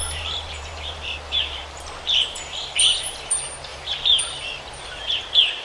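Birds chirping in short, falling calls, one or two a second, while a wind chime of small hanging bells rings now and then with high, clear strikes.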